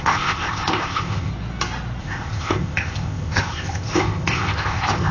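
A metal spoon stirring a thick, hot tapioca-starch slime mixture in a stainless steel bowl, with irregular clinks and scrapes of the spoon against the bowl's sides.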